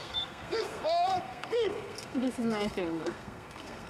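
Human voices calling out a series of short drawn-out hoots, each rising and falling in pitch, with several overlapping near the end.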